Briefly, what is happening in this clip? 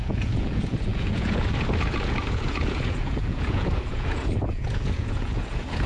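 Wind buffeting the microphone of a mountain biker's point-of-view camera on a fast downhill ride, over the steady noise of tyres rolling on a dirt and gravel trail and the bike rattling over bumps.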